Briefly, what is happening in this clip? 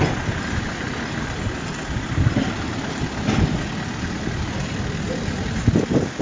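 Narrow-gauge Wmd motor draisine's engine running as it moves off along the track, slowly fading as it draws away.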